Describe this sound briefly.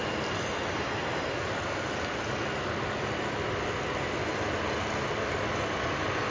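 Jet airliner's twin engines at takeoff thrust during the takeoff roll.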